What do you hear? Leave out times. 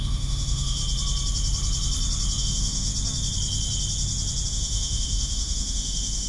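Cicadas buzzing steadily.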